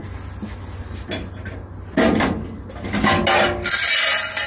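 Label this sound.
metal objects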